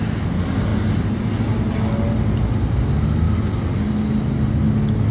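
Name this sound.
motor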